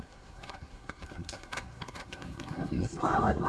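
Hoofbeats of a horse cantering on a sand arena, a run of short, sharp strikes. Near the end a high-pitched voice rises and falls over them.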